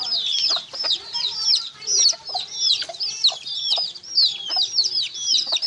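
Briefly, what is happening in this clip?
A brood of baby chicks peeping without pause, many short high-pitched chirps overlapping.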